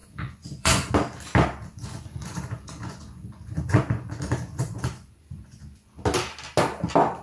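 Irregular clicks and knocks of a nylon gel blaster receiver being worked apart: takedown pins pushed out with a screwdriver, the parts handled and the tool set down on a wooden table. A few louder knocks, with a cluster near the end.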